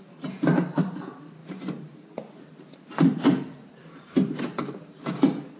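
A handful of separate clunks and knocks with some rattling between them, from metal parts and tools being handled.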